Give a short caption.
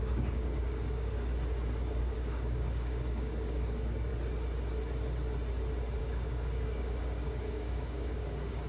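O'Hare airport transit train (automated people mover) running, heard from inside the car.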